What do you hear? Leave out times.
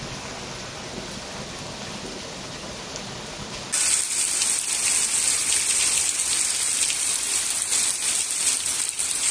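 Rain falling.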